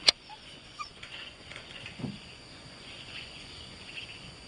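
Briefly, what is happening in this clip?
Beauceron puppy whining and yelping.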